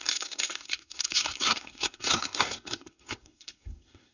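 Trading-card pack wrapper being ripped open: irregular crinkling and tearing, with cards rustling as they are pulled out, dying down near the end.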